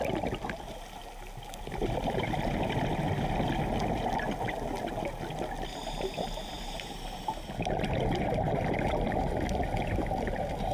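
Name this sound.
scuba bubbles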